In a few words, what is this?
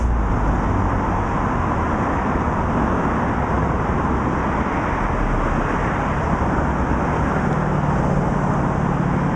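road traffic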